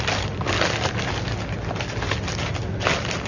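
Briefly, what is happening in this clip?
Plastic bag crinkling and rustling in irregular bursts as it is handled and opened.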